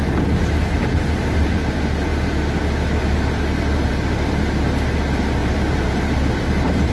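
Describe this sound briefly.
Steady low rumble and hiss heard inside a car cabin as the car drives slowly along a rain-soaked road, with tyres on wet tarmac and rain on the windscreen.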